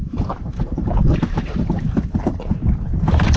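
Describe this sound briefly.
Wind rumbling on the microphone over a run of irregular knocks and taps around a small fishing boat as a hand line is worked.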